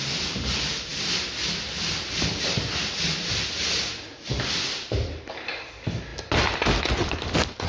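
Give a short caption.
Paint roller on an extension pole rolling paint onto a wall: a rhythmic rubbing swish, stroke after stroke.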